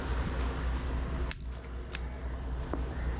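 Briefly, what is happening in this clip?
A hand-held stone striking a small sea shell on a rock boulder.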